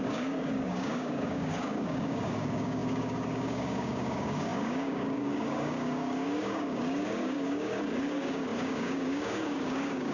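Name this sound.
truck engine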